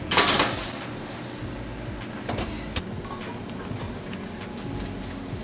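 A sheet pan of potatoes going into the oven: a short, loud scrape of metal about half a second in, then a few light knocks over a low steady hum.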